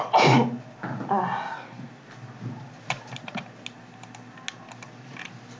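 A person gives one loud cough, then a softer second one about a second later, followed a few seconds in by a run of light, irregular clicks at a computer keyboard and mouse.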